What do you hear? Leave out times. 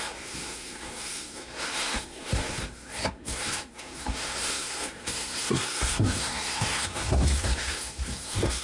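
Cardboard box and plastic wrapping rustling and scraping as a plastic-wrapped electric crepe maker is pulled out of its box, with irregular knocks and bumps.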